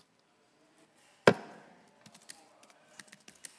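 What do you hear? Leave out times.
Laptop keyboard typing.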